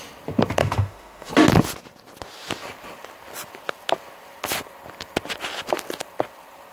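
Scattered handling noises as toy packaging is opened: a rustle, a louder knock about one and a half seconds in, then light clicks and taps.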